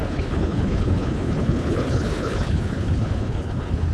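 Ocean surf washing on a sandy beach, a steady rush of waves, with wind buffeting the microphone.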